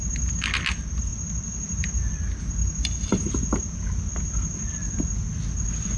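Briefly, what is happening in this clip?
A steady high-pitched insect drone from the riverside vegetation.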